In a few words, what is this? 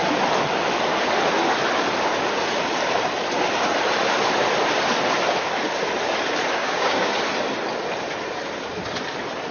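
waves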